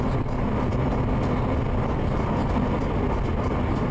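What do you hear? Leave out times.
Subaru Legacy with the EZ30 flat-six engine cruising fast, heard from inside the cabin: a steady engine drone under loud tyre and road noise.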